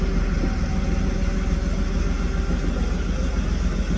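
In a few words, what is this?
car engine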